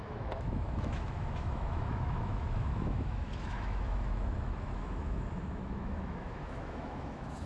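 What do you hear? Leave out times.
Steady low rumble of road traffic, with scattered clicks and rustling from hands working wiring and plastic trim inside a car boot.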